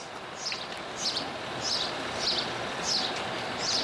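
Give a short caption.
The last few claps of applause die away.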